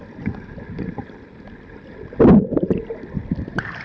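Muffled underwater water noise around a submerged camera, with a loud low gurgling burst of bubbles about two and a half seconds in. Near the end the camera breaks the surface and the brighter sound of lapping, splashing water returns.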